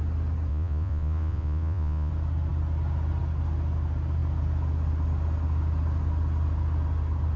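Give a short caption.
Supercharged LT5 V8 of a swapped 1993 Chevy pickup, heard from inside the cab, pulling steadily at highway speed.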